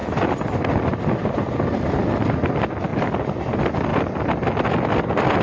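Wind rushing hard over the microphone held out of a moving Mumbai local electric train, mixed with the train's steady running noise on the rails.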